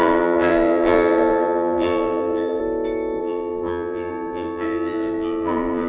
Deinze, Belgique - Deinze carillon
The very great Deinze carillon, played by Charles Dairay. It's a special instrument, sounding like a children's toy. It's because these are special bells, rare and astonishing : major bells.